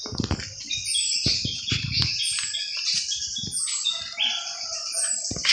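Forest ambience: a steady high insect buzz under several birds calling, one of them repeating a short, high, falling note about every second and a half. Footsteps rustle through leaf litter, mostly in the first half.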